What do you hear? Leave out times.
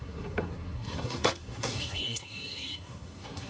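Steel tongs and a ladle clinking and scraping against a large iron tawa as parathas are turned and basted. A few sharp clicks stand out over a steady low hum of street traffic.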